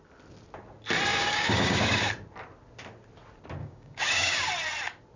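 Power drill-driver backing out two screws: two short whirring runs about two seconds apart, the second one's pitch sinking as it winds down.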